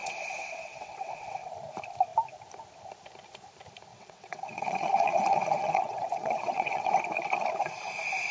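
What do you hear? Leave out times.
Scuba diver breathing underwater through a regulator.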